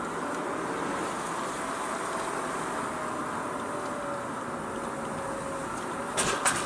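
Mazda RX-8's twin-rotor rotary engine running at a slowly drifting, fairly steady pitch, heard inside the cabin over road noise. Two sharp knocks come close together about a second before the end.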